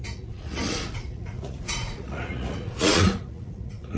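A man's breathing and soft handling noise of an acoustic guitar being readied, not yet played: a few short breaths, the loudest about three seconds in with a soft bump.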